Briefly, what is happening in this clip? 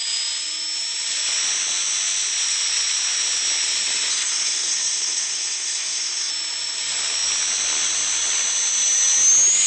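Walkera V450D03 electric RC helicopter in flight, heard from a camera mounted on the airframe: a steady high whine from the brushless motor and rotor head.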